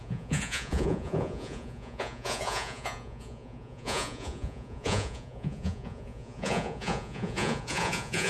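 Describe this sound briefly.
Kitchen clatter: a string of knocks, clunks and rattles from dishes and cupboards being handled.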